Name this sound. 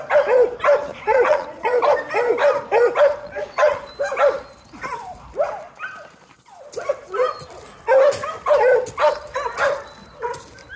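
dog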